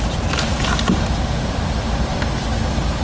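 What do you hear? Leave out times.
Steady low background hum.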